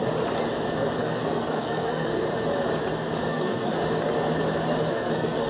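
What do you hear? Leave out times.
Dog growling in play while mouthing a hand through the bars of a wire crate.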